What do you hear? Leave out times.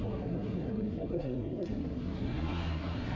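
Yamaha motorcycle running on the move, heard from the rider's camera as engine hum mixed with road and wind noise.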